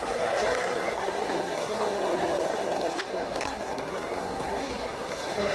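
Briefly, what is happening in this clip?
Skateboard wheels rolling over smooth concrete, with sharp clacks of the board scattered through.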